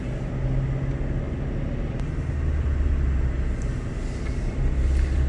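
A car driving on a rough, muddy, potholed road: a steady low rumble of engine and road noise.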